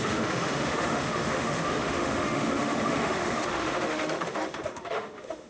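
John Deere 5045E tractor's three-cylinder diesel engine running at idle with a rapid, even chatter, just after starting with its thermostat sensor unplugged and a new starter relay fuse in. The sound fades near the end.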